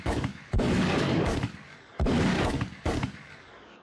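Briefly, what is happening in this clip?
A string of about ten gunshots at irregular spacing.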